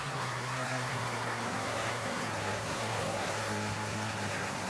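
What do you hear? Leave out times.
Engine of an old Soviet off-road jeep running steadily under load as it drives through forest mud, its low drone holding a fairly even pitch.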